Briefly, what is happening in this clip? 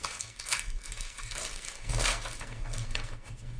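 Upper Deck hockey trading cards handled by hand.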